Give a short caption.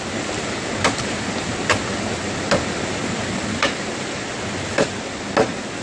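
Machete blade chopping into a wooden pole.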